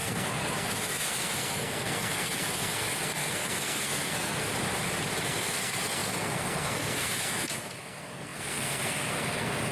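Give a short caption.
Steady rush of sea water and wind from a boat under way, with wind buffeting the microphone.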